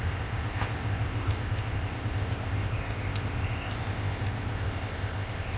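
Beef satay sizzling over a charcoal grill, with a few sharp pops from the coals over a low steady hum.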